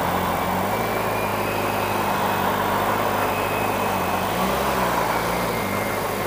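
Motorcycle engine running at low revs in slow traffic: a steady low drone, rising and falling briefly as the throttle is eased open about four and a half seconds in and again near the end.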